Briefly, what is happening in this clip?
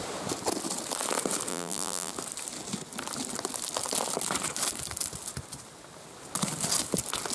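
Dry pine needles and gravelly soil rustling and crackling under a hand as a mushroom is dug out and picked, in irregular bursts broken by two brief silences.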